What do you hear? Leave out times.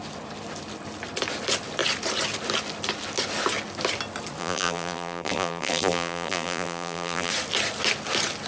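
Chopsticks clicking and scraping against a bowl while tossing boiled spaghetti, in quick irregular taps.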